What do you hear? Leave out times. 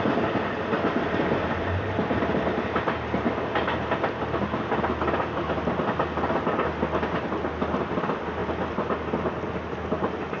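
KiHa E130 diesel railcar train running along the track, its engine and wheels on the rails heard over the steady rush of river rapids.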